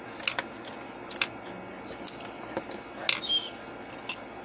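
A dozen or so light, irregular clicks and taps of hard plastic makeup brushes and products being handled and put down while a brush is picked out.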